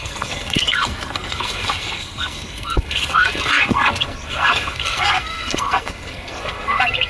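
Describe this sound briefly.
Muscovy ducklings peeping over and over in short high calls.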